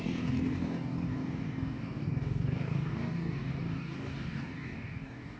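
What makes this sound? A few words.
vehicle engine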